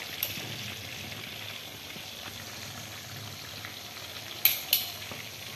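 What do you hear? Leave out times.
Flour- and breadcrumb-coated chicken pieces deep-frying in a wok of hot oil: a steady sizzle. A few sharp clicks of metal tongs against the pan come through it.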